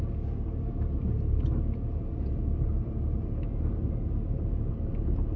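Car's engine and road noise as a steady low rumble, heard from inside the cabin while driving, with a few faint clicks.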